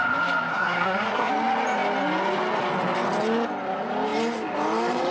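Two drift cars sliding in tandem, their engines revving up and down while the tires squeal and skid.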